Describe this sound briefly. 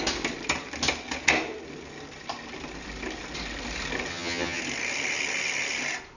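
Bicycle drivetrain turned by hand in a work stand.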